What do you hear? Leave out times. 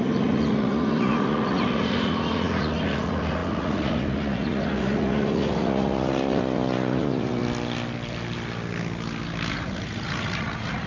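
Propeller aircraft engines droning overhead.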